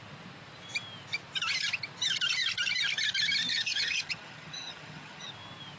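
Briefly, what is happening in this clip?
Small songbirds calling: a few short high chirps.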